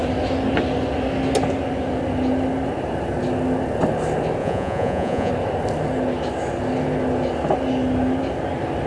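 Steady low rumble of a Volvo truck's engine heard from inside the cab as it crawls in stop-and-go traffic, with a humming tone that comes and goes and a few faint ticks.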